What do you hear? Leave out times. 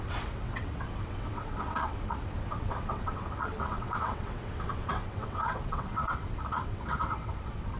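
Lids being screwed finger tight onto glass jars of jam and the jars being handled: scattered light clicks and taps.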